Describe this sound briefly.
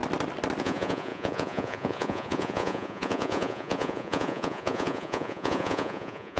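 Close-range automatic gunfire: Kalashnikov-pattern rifles and a belt-fed PK-type machine gun firing long, rapid bursts.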